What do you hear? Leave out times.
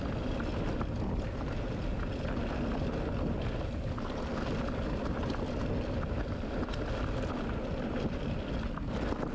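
Mountain bike descending a dirt trail at speed: steady wind rush on the microphone over the rolling of tyres on dirt, with a constant patter of small knocks and rattles from the bike over bumps.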